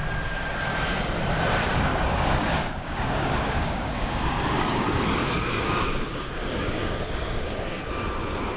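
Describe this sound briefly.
Jet airliners on final approach, flying low overhead with engines running.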